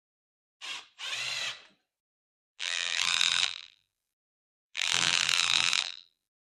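Cordless drill run in five short bursts, a brief blip and then four runs of about a second each, its motor whine rising as it spins up each time. It is boring the screw holes through the new vinyl seat upholstery into the board beneath.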